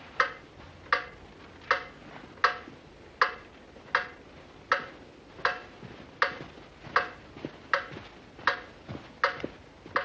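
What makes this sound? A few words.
clock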